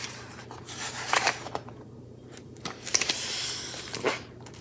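A large paper page of a picture book being turned: several short rustles and crinkles, with a longer swish of the page a little after the middle.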